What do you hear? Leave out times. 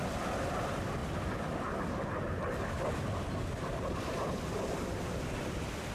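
Wind buffeting the microphone over choppy sea water, with a rigid inflatable boat running close by and churning spray at its stern.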